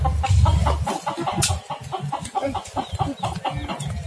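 Chickens clucking repeatedly, with one sharp snap about one and a half seconds in as a plastic cable tie is cut with a utility knife.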